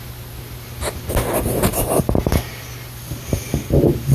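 A rusty 10-inch Pexto pipe wrench being handled on a wooden workbench. There is a knock about a second in, then a quick run of light taps and scrapes, and a few more knocks near the end.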